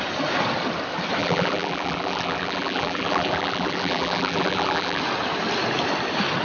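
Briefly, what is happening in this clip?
River water flowing and rippling close to the microphone: a steady, even rush of water.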